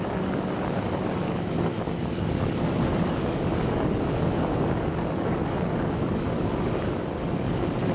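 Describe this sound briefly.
Blade 350QX quadcopter's brushless motors and propellers whirring steadily, heard from the camera on the drone itself, with wind buffeting the microphone.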